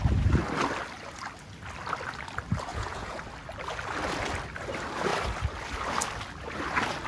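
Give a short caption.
Water splashing and lapping in irregular bursts.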